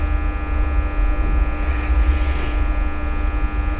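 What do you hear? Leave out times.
Steady electrical hum with a low rumble beneath it, running unchanged throughout.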